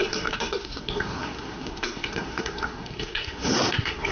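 Soy sauce dripping from a tipped bottle into a glass mason jar: a quick run of small drips that thins out after about a second, then scattered drops. Near the end there is a short swish.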